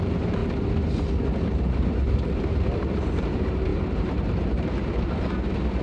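Hail drumming on the fuselage of an Airbus A320 during its landing rollout: a dense, fast rattle of hits over the steady rumble of the engines and wheels in the cabin. A faint steady hum underneath fades out about halfway through.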